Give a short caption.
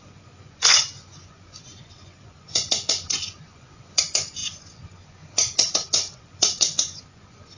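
Small hard-plastic animal figures clicking and clacking as they are handled and knocked against each other and a plastic tub.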